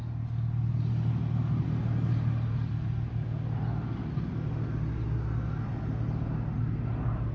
Helicopter flying Mc Donnell Douglas 520N flying
transportation, flying, flight, Helicopter, aviation